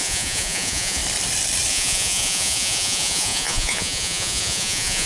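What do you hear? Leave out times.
Spinach and onions sizzling as they sauté in a hot nonstick wok while being stirred with a metal spoon, with a steady hiss.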